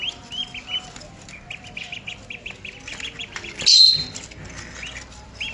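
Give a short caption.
Ducklings peeping rapidly and repeatedly as they are handled.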